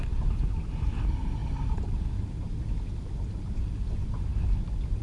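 Small sailing dinghy under way, with wind on the microphone and water washing along the hull as a steady low rush.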